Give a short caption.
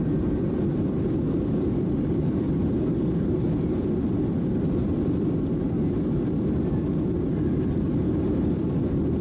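Steady cabin noise of a Boeing 737-700 in flight, heard from a seat beside the wing: its CFM56-7B jet engines and the rushing airflow make an even, unbroken low rumble.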